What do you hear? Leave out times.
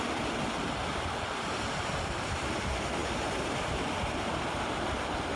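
Steady wash of sea surf mixed with wind noise.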